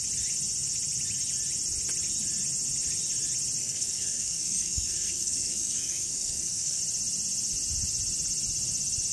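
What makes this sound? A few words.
insects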